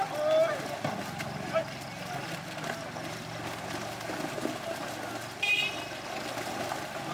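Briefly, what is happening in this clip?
Men talking and calling out over splashing water as fish thrash in a net being hauled through a pond.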